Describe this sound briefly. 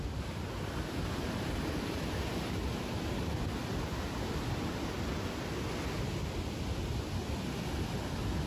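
Ocean surf breaking and washing up on a sandy beach.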